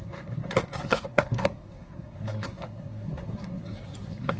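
A few sharp clicks and knocks as a GY6 scooter engine cylinder is dipped into a plastic tub of gasoline and bumps against the tub. They come mostly in the first second and a half and again near the end, over a low steady hum.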